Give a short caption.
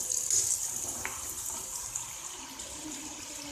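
Peanuts deep-frying in hot oil on medium heat inside a stainless steel mesh strainer: a steady high sizzle.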